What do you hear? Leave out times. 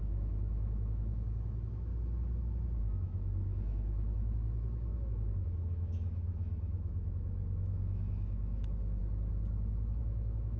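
Scania N230UD OmniCity double-decker bus's diesel engine running hard under load, heard from on board.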